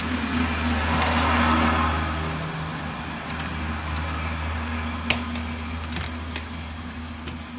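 Small sharp plastic clicks and handling noises as a plastic dash cam is fitted to its suction-cup mount on the windshield, over a steady low hum.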